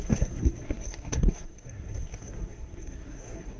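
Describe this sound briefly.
Mountain bike descending a dirt trail at speed: tyres running over dirt and the bike rattling, with irregular knocks over bumps and roots and a few short high squeaks.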